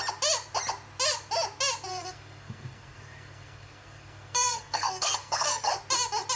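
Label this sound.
squeaky toy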